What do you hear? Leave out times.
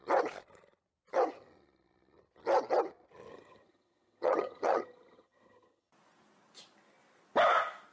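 Dogs barking.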